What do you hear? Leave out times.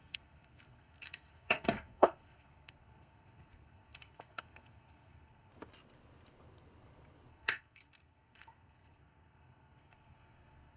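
Pliers bending and gripping 0.9 mm stainless steel TIG welding wire to form a lure's belly hook loop. Scattered small metallic clicks.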